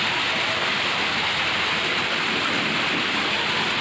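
Garden fountains splashing steadily into a pond: water pouring from fish-statue spouts and cascading down a tiered stone fountain.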